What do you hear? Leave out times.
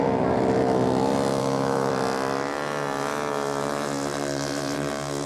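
Motorcycle engines racing on a beach sand track, their pitch rising and falling as the riders work the throttle.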